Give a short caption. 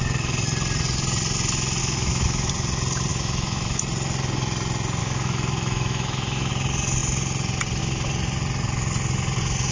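A steady low hum with an even outdoor hiss, much like a distant engine running.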